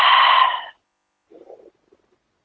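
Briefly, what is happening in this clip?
A woman's audible breathing close to the microphone.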